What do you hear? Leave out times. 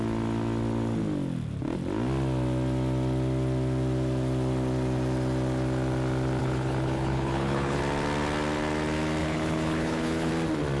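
Small sport motorcycle engine running hard at a steady, fairly high pitch while under way.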